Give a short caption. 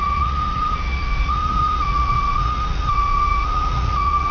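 Garbage truck's 330 hp Cummins ISL diesel running while a warning alarm beeps, alternating between two pitches, as the McNeilus body's tailgate is lowered.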